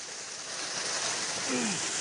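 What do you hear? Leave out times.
Small waterfall splashing down over rocks.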